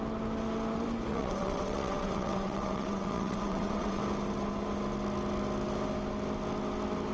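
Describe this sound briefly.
VW Lupo GTI Cup race car's four-cylinder engine heard from inside the stripped cabin. It is held at high revs.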